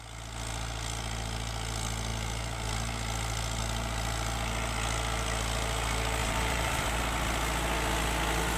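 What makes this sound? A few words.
tractor engine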